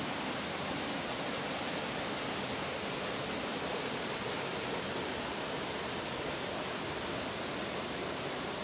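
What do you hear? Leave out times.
Waterfall pouring over boulders into a pool: a loud, steady rush of falling water.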